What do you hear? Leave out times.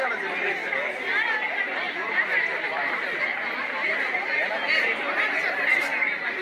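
Crowd chatter: many voices talking over one another at once, steady throughout.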